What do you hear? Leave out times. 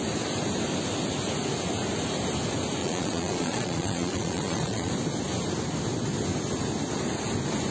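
Steady rush of a waterfall and stream in flood, swollen by heavy rain and snowmelt.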